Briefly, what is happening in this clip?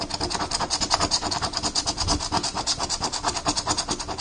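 A poker-chip-style scratcher coin scraping the coating off a paper lottery scratchcard in quick, rapid strokes.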